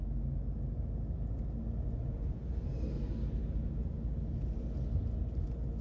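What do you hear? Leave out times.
Steady low rumble of a car's engine and tyres heard from inside the cabin while driving in city traffic.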